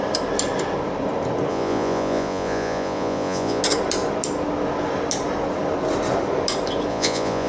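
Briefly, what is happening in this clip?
Steel Allen key clicking against the socket-head cap screws of a boring head's R8 adapter as they are tightened: a dozen or so sharp, light metallic clicks spread out at irregular intervals.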